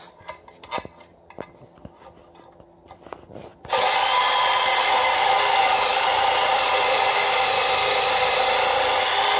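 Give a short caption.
Power saw cutting through the aluminum bellhousing of a Mazda Miata transmission, notching it to clear a starter bracket.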